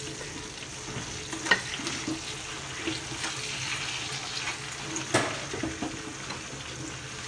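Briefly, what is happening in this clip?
Soy and oyster sauce mixture simmering in an aluminium pot: a steady bubbling sizzle with scattered small pops, a few sharper clicks.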